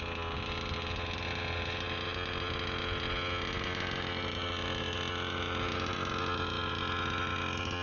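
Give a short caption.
Losi 5T's two-stroke gas engine running on steadily and fast after the RC truck ran away by itself; the owner thinks the truck's receiver battery could have gone dead, leaving it without control.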